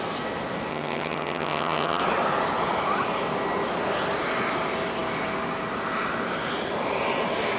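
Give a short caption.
Airbus A330-300's twin GE CF6-80E1 turbofans running at low taxi power as the airliner lines up for takeoff: steady jet noise with a faint steady whine, swelling and easing slightly.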